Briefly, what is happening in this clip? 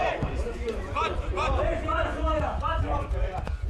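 Indistinct voices of people at a football ground talking and calling, over a low rumble.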